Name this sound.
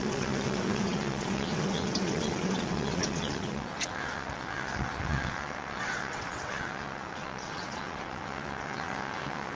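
birds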